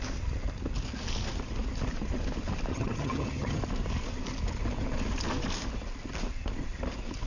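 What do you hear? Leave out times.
Wind rumbling on a helmet-camera microphone during a fast mountain bike descent, mixed with the bike rattling and its tyres clattering over loose rocks and roots in many short knocks.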